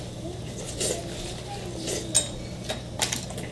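Eating at a table: chopsticks clicking against dishes and the pot, about half a dozen short clicks, with noodles being slurped.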